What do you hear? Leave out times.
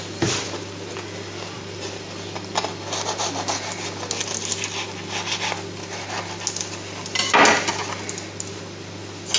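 Metal spoon scraping and clinking against a stainless steel mixing bowl as cream is scooped out to fill choux pastry puffs.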